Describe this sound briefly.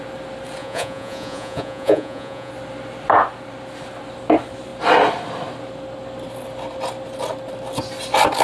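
Kitchen knife sawing down through a tray of baked slider rolls in a cast iron skillet, a rasping scrape with a few sharp knocks.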